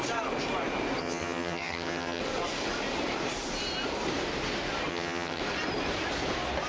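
Vintage New York subway car running, heard from inside the car: a loud, steady rumble of wheels on the rails.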